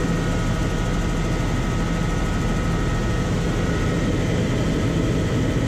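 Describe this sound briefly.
Helicopter in flight heard from inside the cabin: a loud, steady low rotor drone with several steady whining tones above it.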